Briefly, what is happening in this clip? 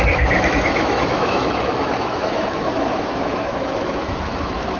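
G gauge model train running along garden railway track, a steady running noise.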